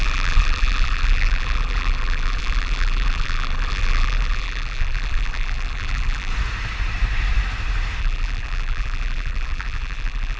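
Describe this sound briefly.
Honda 250 motorcycle being ridden: steady engine, air and road noise with a heavy low rumble.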